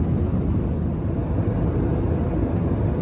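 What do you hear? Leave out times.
Steady in-flight cabin noise of an Airbus A320-232: a loud, even drone of engines and rushing air, with a few faint light clicks.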